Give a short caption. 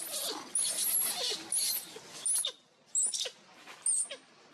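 Baby long-tailed macaque screaming in distress.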